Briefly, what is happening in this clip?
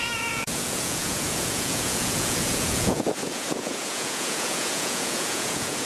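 Steady hiss of rain and wind.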